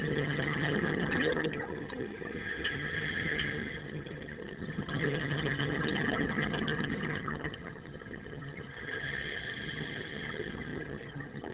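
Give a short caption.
Scuba diver breathing through a regulator, heard underwater.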